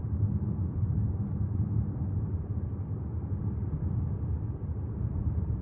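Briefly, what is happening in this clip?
Cabin noise of an Alfa Romeo Tonale on the move.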